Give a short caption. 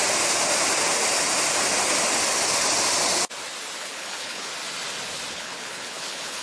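Waterfall's steady rush of falling water.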